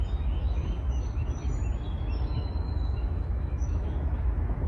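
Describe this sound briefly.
Several songbirds chirping and trilling on and off, over a steady low rumble of outdoor background noise.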